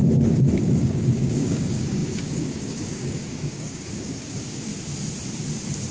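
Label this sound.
thunderstorm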